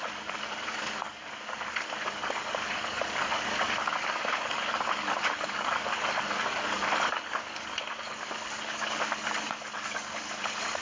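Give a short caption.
Fire engine running steadily with a low hum, under a loud rushing hiss from tall brush burning close by. The sound changes abruptly several times.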